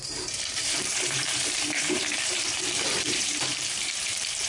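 Whole spices (cinnamon stick, fennel, cumin and black peppercorns) tipped into hot oil in a kadai, sizzling and crackling. The hiss starts suddenly as they hit the oil and then holds steady: spices being tempered in oil.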